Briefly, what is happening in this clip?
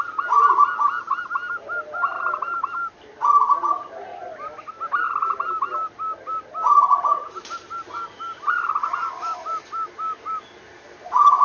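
Zebra dove (perkutut) singing.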